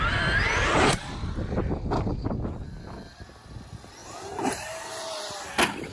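Traxxas Mini Maxx RC monster truck's brushless electric motor whining and rising steeply in pitch as it accelerates, cutting off suddenly about a second in. Quieter motor whine follows, with two sharp knocks near the end as the truck hits the ground and tumbles.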